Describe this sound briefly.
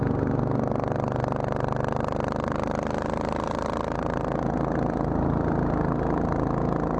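Triumph Thunderbird motorcycle engine running under way, heard from on the bike with rushing wind noise.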